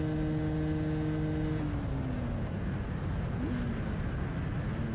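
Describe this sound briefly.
Sherco 300 two-stroke supermoto engine running hard at road speed, with wind rushing over the microphone.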